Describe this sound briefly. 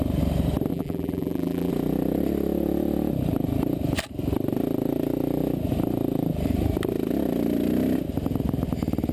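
Trail dirt bike engine running hard while ridden, its pitch rising and falling as the throttle is opened and closed.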